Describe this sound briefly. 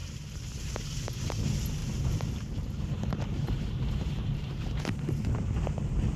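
Car driving over a bumpy dirt track, heard from inside the cabin: a steady low rumble of engine and tyres.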